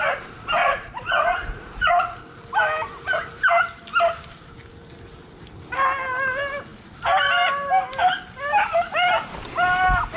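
Rabbit hounds baying as they run a rabbit's trail toward the hunters: a string of short barks, a pause of about a second and a half near the middle, then thicker, overlapping barking from more than one dog.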